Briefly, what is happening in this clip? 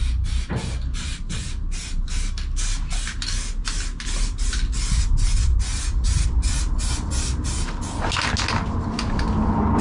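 Aerosol spray-paint can spraying a motorcycle exhaust pipe in many short hissing bursts.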